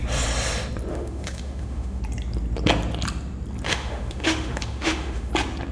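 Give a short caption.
Close-up wet chewing of rice and dal, with many short, sharp mouth smacks and clicks at an irregular pace.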